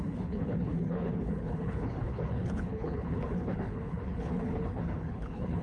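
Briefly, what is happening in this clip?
Keio 8000 series electric train running at speed, with steady rolling and running noise heard inside the front car. Faint clicks of the wheels over the track come through now and then.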